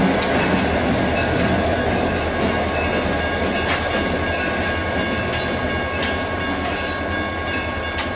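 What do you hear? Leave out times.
BNSF diesel freight locomotives rumbling past on the adjacent track.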